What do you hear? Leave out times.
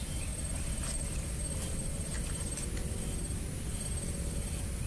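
Steady high-pitched insect drone with a faint pulsing, over a low rumble.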